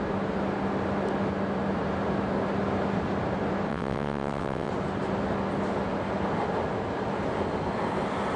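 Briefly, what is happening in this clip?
H5-series Shinkansen arriving at a station and slowing to a stop: a steady rush of the train along the platform.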